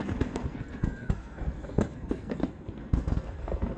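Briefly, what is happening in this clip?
Aerial firework shells bursting in rapid succession, many overlapping bangs.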